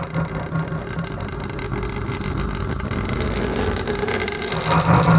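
A low, steady rumble with a pulsing hum underneath, growing louder about four and a half seconds in.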